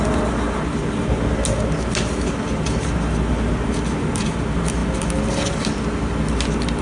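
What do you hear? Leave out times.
Bone folder rubbing and pressing paper glued over a cardboard cover.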